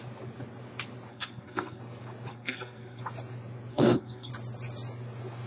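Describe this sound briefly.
Nylon winter parka rustling and crinkling as hands work at its collar and hood, in many short scattered rustles.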